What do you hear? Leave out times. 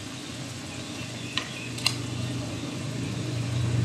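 Water boiling in an aluminium pot as pieces of pempek dough are cut off with a knife and dropped in, with four sharp clicks of the knife against the pot.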